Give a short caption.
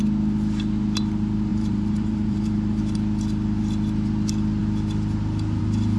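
A motor running steadily with an even low hum, with a few faint light clicks as a valve core is turned into an ATV tire's valve stem.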